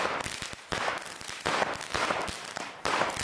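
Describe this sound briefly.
Small 7-shot consumer fireworks cake firing.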